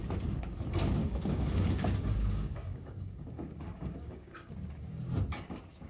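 Several metal-framed chairs being pushed back and scraped across a stage floor, with knocks and shuffling footsteps as a group of people get up from a table and move about.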